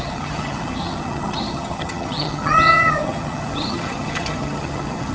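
An orange-and-white cat gives one drawn-out meow about halfway through. Faint short high chirps repeat in the background.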